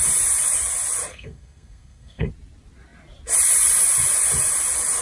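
A woman making the stretched phonics sound /s/ twice, 'sssss' hissed through her teeth. Each hiss lasts a couple of seconds, the first ending about a second in, the second starting about halfway through.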